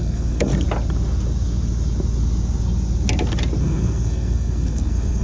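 Small Mercury 2.5 hp outboard motor running steadily at low speed, with a few short splashes and knocks as a striped bass is lifted out of the water by hand.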